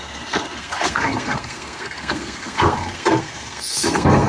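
Automated side-loader garbage truck's arm dumping a wheeled trash cart into the hopper: a run of knocks and clatters as the cart is shaken and trash falls in, with the loudest bang near the end as the cart comes down, over the low rumble of the truck's idling diesel.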